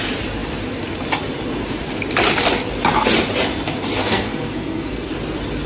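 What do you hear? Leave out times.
Sealed plastic food trays being lifted out of and set into the stainless steel mold of a tray sealing machine.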